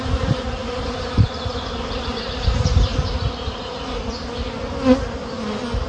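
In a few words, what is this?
honeybee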